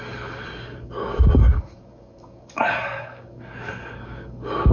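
A man's heavy, pained breathing against the burn of very hot sauce: sharp exhales and sighs, two of them blowing onto the microphone as loud low thumps, about one and a half seconds in and again near the end.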